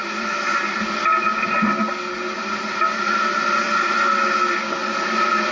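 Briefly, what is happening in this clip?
Off-road 4x4's engine running as it crawls along a sandy dirt trail, its pitch slowly rising and falling with the throttle over a steady high whine.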